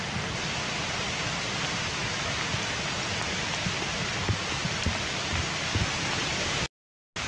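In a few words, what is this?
ambient noise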